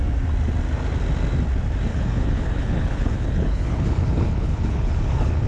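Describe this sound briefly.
Husqvarna Norden 901 parallel-twin engine running as the bike is ridden off-road, its pitch rising and falling with the throttle, over a steady low rumble of wind on the helmet microphone.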